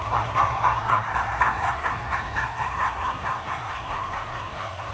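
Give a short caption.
Model trains running on the layout's track: a steady rattle of rapid, even clicks from the wheels on the rails.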